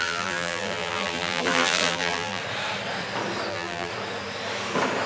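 Radio-controlled model cars running on a carpet track, with a steady background of motors and tyres. Cars pass close twice, about two seconds in and again about five seconds in.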